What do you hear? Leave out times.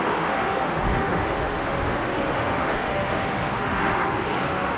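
Boeing 737-800 jet engines during the landing rollout just after touchdown.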